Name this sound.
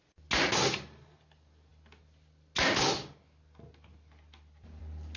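nail gun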